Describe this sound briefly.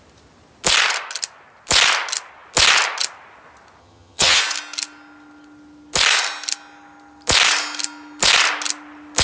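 Rossi .22 LR lever-action rifle fired in a rapid string.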